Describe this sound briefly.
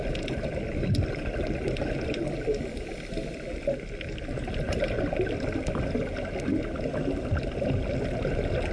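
Underwater sound picked up through a GoPro's waterproof housing: a steady, muffled low rumble of moving water with faint scattered clicks.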